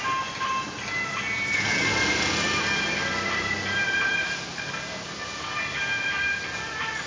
後竹圍公園, Sanchong Dist., New Taipei City - Trafficking sound of ice cream
in the Park, Traffic Sound, Trafficking sound of ice cream
Sony Hi-MD MZ-RH1 +Sony ECM-MS907